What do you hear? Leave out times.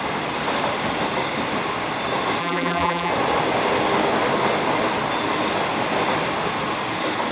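A DF11 diesel-electric locomotive hauling a train of 25Z passenger coaches runs past.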